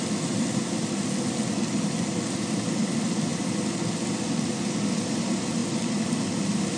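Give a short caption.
Chicken strips and beef steaks sizzling on a hot griddle pan as tongs turn them, under a steady hum.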